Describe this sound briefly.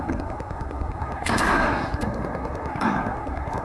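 Cordless battery brad nailer firing brads into wood.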